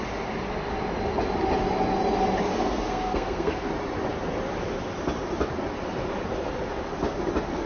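SBB RABe 523 Stadler FLIRT electric multiple unit rolling slowly along the platform, a steady rumble with a faint electric whine. Its wheels give sharp clicks about every two seconds as they pass over the rail joints.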